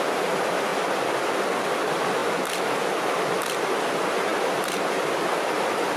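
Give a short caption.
River water rushing steadily.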